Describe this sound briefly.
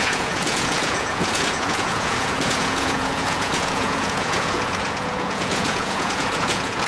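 Steady running noise of a moving road vehicle, with many irregular small clicks and rattles.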